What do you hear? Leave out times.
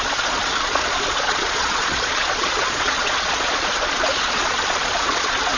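Shallow mountain creek running over rocks and gravel.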